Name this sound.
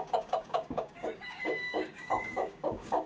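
chicken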